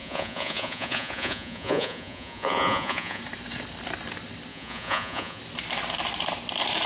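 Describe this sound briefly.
A spoon scraping and tapping in a small plastic pot of grated parmesan, with light plastic crinkling and rustling.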